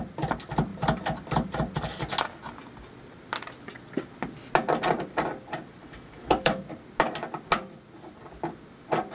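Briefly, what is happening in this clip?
Pliers clicking and scraping against metal as they turn the nuts off banana jacks mounted in a metal chassis panel.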